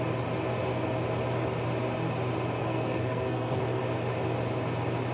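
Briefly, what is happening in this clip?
A steady mechanical hum throughout, with faint, scattered taps of typing on a MacBook Air M1 keyboard over roughly the first two-thirds.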